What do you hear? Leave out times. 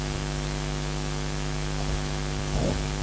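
Steady electrical mains hum with a layer of hiss.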